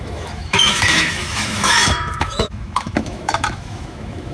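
Stunt scooter on a concrete skate-park floor: metal clattering about a second in and again near two seconds, then a string of short, light clinks and knocks.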